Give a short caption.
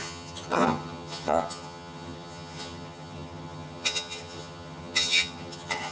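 A carving fork and ceramic plates clinking and knocking while slices of rolled pork roast are served from a wooden board. There are a few separate knocks.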